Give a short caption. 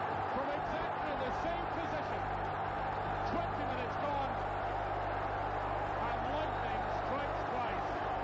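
Large football stadium crowd cheering and shouting after a goal, a dense steady roar of many voices with no single voice standing out.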